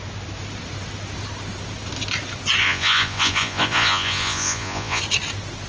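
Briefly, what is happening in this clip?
Pages of a CD album's photo booklet being turned by hand: two page turns, each a short run of paper flicks and rustles.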